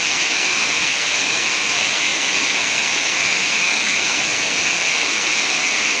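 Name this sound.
waterfall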